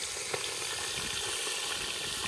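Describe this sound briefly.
Food sizzling as it fries in hot oil.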